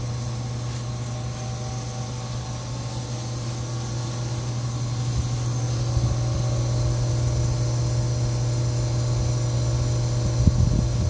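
A steady low mechanical hum, like a motor running, with a few short knocks near the end.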